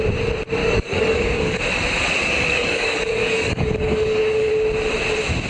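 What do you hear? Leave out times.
Onboard sound of an IMOCA 60 ocean-racing yacht sailing fast in heavy Roaring Forties weather.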